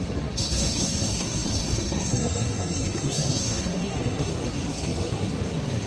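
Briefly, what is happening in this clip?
CSX manifest freight train's tank cars and hoppers rolling past, a steady rumble of steel wheels on rail.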